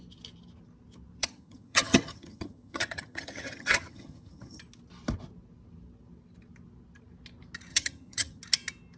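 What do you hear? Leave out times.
Scattered clicks, taps and short rustles of a Kodak Brownie Holiday Flash camera's plastic body, flash unit and strap being handled and opened.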